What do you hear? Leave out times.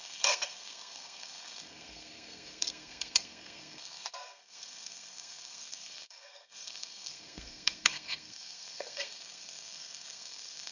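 Oil and butter sizzling in a hot frying pan. Through a quieter middle stretch there are a few sharp clicks.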